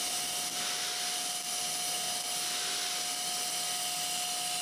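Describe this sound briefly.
DC stick welding arc on aluminum plate, running as a steady hiss with a steady high tone under it.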